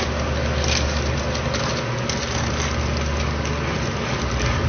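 Thin clear plastic bags crinkling and rustling as they are handled, with scattered crackles.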